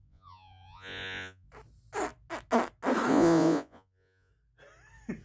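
Playful mouth noises from a person making faces: a short whiny whimper, a few puffs of breath, then a long blown raspberry of buzzing lips about two and a half seconds in, and another brief whine near the end.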